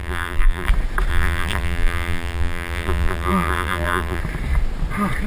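Scattered light clicks and rattles from a mountain bike, with faint voices of other riders about halfway through and again near the end.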